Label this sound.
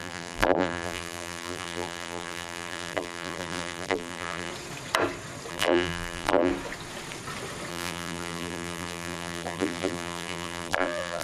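wood knocking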